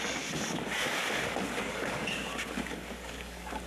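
Scattered footsteps, shuffling and light knocks of a group of performers getting down onto a stage floor into push-up position, with a brief rustle about a second in.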